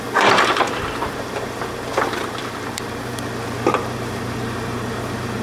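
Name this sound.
grill lid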